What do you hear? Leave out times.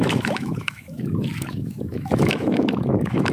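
Wind buffeting the microphone in gusts, with water sloshing and splashing.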